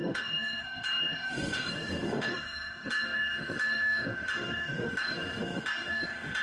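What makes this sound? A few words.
train bell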